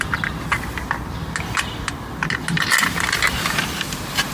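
Small clicks and light rattles from hands handling a mounting screw and the black side cover of a motorcycle radiator guard, fitting the cover against the guard, with one louder click about three seconds in.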